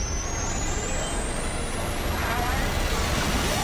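Trailer-style build-up under a countdown: a deep continuous rumble beneath a high tone that climbs steadily in small steps, with snatches of voices mixed in.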